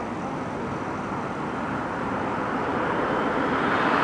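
Outdoor city noise: a rushing sound from an approaching vehicle, growing steadily louder.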